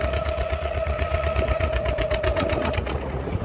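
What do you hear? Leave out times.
A John Deere D's two-cylinder engine running under heavy load with rapid, even popping as it drags a tractor-pull weight sled.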